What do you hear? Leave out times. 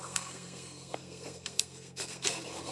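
A décor rub-on transfer being rubbed down onto slats: faint, scratchy rubbing with scattered small ticks.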